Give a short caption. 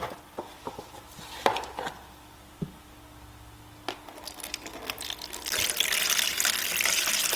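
A rusty steel drawing compass clinks and knocks against a plastic tub several times.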